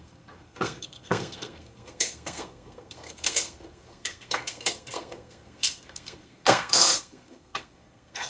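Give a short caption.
Hand tools clinking and clicking on the metal of a motorcycle's steering head and triple tree while the fork neck bearings are adjusted. The clinks are irregular.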